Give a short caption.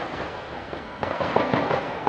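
Fireworks display going off in a dense, continuous barrage of crackles and bangs.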